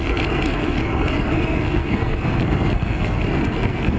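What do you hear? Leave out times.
Steady rush of wind and road rumble on a handlebar-mounted camera's microphone as a road bicycle rolls along a coarse asphalt road.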